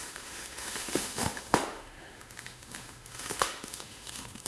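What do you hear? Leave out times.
Plastic shrink wrap crinkling as a hand grips and pulls it, with irregular sharp crackles.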